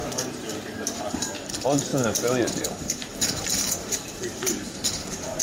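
Poker chips clicking at the table, a run of light, irregular clicks, with a short stretch of voice about one and a half seconds in.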